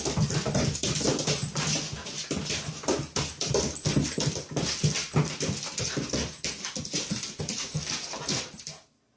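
Shiba Inu whining and yipping in a rapid, continuous stream while spinning after its tail. It stops abruptly about eight and a half seconds in.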